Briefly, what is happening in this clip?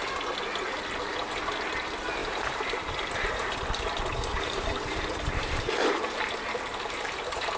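Water trickling and running.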